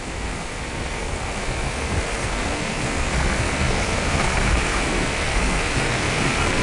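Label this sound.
wind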